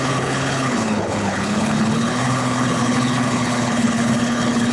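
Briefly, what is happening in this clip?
Vintage snowmobile's two-stroke engine running steadily at trail speed, heard from on board the sled.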